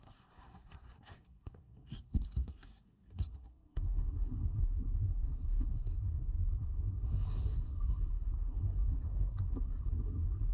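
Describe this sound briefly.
Low, steady road rumble of a car being driven, as heard from the moving car.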